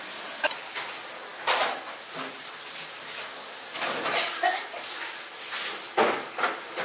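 Restaurant dish and utensil clatter: short knocks and clinks every second or so over a steady background hiss.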